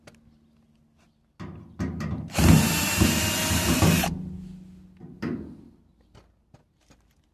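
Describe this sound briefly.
Cordless drill-driver working the screws of a tumble dryer's sheet-metal casing.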